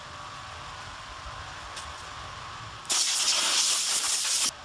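Compressed-air blow gun giving one blast of about a second and a half, starting about two and a half seconds in and cutting off sharply, over steady shop background noise.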